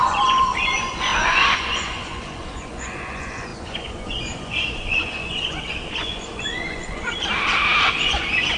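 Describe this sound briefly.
A dense chorus of calling animals: many overlapping chirps, trills and short calls that swell and fade several times over a faint hiss.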